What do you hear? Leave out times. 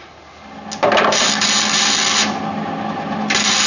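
Small milling machine running.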